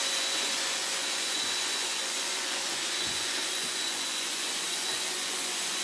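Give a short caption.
Robot vacuum cleaner running.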